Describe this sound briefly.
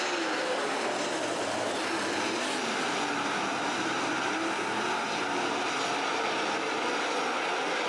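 A field of dirt-track race cars racing past, their engines loud and continuous, the pitch rising and falling as they run through the turns.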